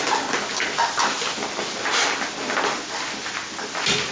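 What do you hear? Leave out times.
Border Collie puppies scrambling over their mother on a blanket in a wooden whelping box.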